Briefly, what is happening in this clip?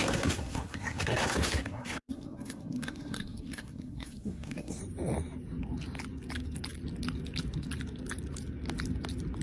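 A pug biting and tearing at packing tape on a cardboard box: loud, dense ripping and scraping.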